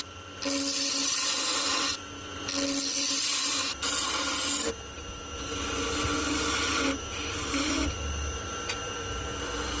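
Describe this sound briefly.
Wood lathe running with a handheld turning tool cutting into a spinning ebony spindle.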